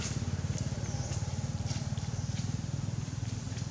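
A motor engine running steadily with a low, fast-pulsing throb.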